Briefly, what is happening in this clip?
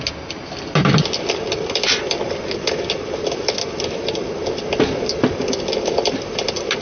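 Irregular clinks, taps and clatters of dishes, utensils and food containers being handled to set out a meal.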